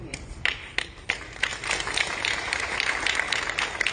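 Audience clapping: a few scattered claps that grow into steady applause about one and a half seconds in.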